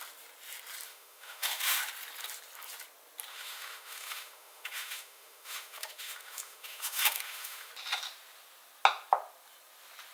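Spatula folding granulated sugar into whole strawberries in a metal bowl: faint, gritty scraping and crunching of the sugar granules in short strokes. Two sharper knocks come about eight and a half seconds in.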